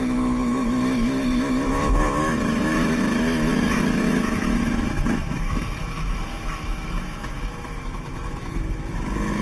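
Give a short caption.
Yamaha YZ125's two-stroke single-cylinder engine revving up and down as the bike is ridden around a dirt motocross track, heard from the rider's helmet.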